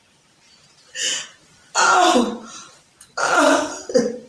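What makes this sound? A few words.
cough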